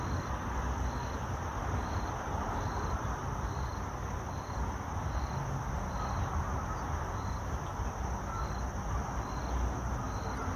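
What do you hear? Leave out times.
Insects calling.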